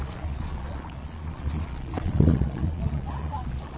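Wind buffeting the microphone: a low rumble that swells about two and a half seconds in, with faint voices in the background.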